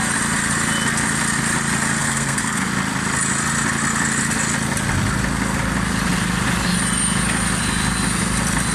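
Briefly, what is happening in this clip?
Steady drone of machinery running, engine-like.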